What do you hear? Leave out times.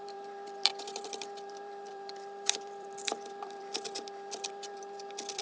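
Kitchen knife chopping vegetables on a plastic cutting board: scattered single knocks.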